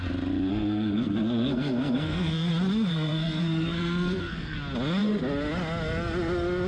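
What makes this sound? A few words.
motorcycle engine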